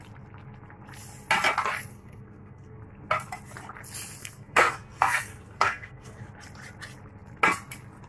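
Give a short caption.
A cooking utensil scraping and clinking against a metal pot in irregular strokes as a chicken curry is stirred, over a steady low hum.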